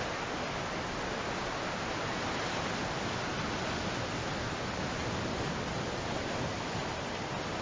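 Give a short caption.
Ocean surf breaking.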